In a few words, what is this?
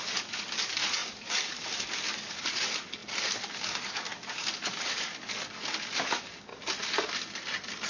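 packaging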